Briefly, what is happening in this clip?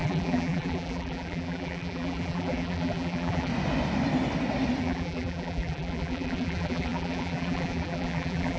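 An Indian Railways express train passing at speed.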